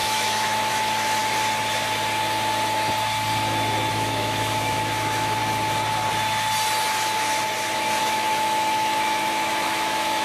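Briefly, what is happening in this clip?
CNC router running: a steady machine hum with a constant high-pitched whine.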